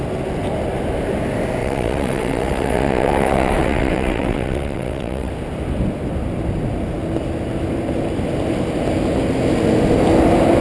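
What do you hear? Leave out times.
Wind rumbling over a bike-mounted action camera's microphone while cycling, with road traffic alongside.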